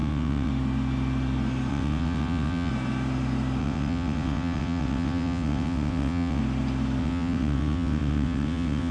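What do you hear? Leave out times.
Kubota LX2610 compact tractor's three-cylinder diesel engine running steadily as the root rake grapple pushes into the ground.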